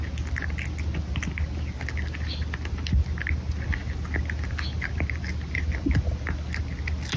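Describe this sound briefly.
A cat chewing and crunching a dried sardine (niboshi): faint, irregular crunches.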